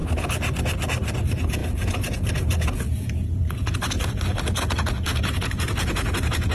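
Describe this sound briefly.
The edge of a metal bottle opener scratching the coating off a scratch-off lottery ticket in quick, continuous rubbing strokes.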